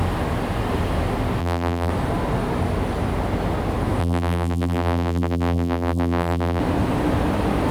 Bitan Rd., 新店區, New Taipei City - Hot weather
Cicadas cry, Bird calls, Traffic Sound
Zoom H2n MS+ XY